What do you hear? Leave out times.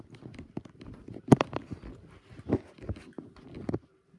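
Irregular knocks, bumps and scuffs from footsteps and a handheld phone camera being handled and moved.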